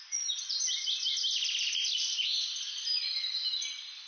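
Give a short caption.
Several songbirds singing at once: overlapping high chirps and rapid trills.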